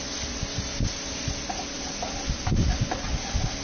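Food sizzling in a frying pan as it is stirred with a wooden spatula, a steady hiss with a few dull knocks of the spatula against the pan, the loudest near the middle.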